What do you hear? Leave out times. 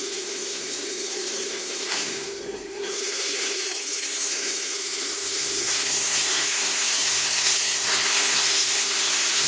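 Handheld plasma cutter cutting steel plate.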